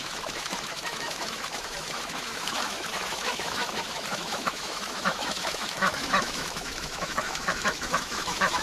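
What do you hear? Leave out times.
A flock of domestic ducks quacking, with geese honking among them, in many short overlapping calls.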